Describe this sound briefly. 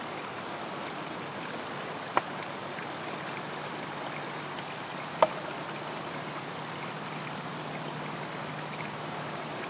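Homemade bamboo shishi-odoshi: water trickles steadily into the bamboo tube and onto the stones.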